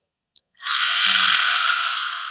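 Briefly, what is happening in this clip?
Lion's breath: a woman's forceful open-mouthed exhales, a breathy 'haaa' without voice, alternating with quieter inhales through the nose.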